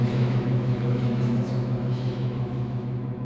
Ostviertel, Essen, Deutschland - essen, old synagogue, beverage dispenser resonance
Im seitlichen Vorraum zur Haupthalle der Synagoge. Eine Ansammlung von Getränkeautomaten. Der Klang der Kühlaggregate und der Lüftung der Automaten.
Projekt - Stadtklang//: Hörorte - topographic field recordings and social ambiences